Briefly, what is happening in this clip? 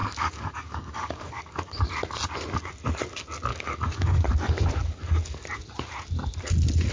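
A bully-breed dog panting hard as it pulls on a leash, with the heavy metal chain leash clinking.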